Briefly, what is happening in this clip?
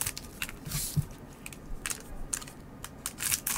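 Foil trading-card pack wrappers crinkling and tearing as they are opened by gloved hands, a run of short, sharp crackles with louder bursts of rustle scattered throughout.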